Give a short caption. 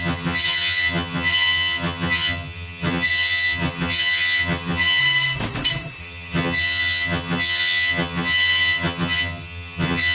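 Colour dot matrix printer printing.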